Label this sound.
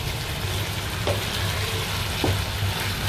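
stir-frying food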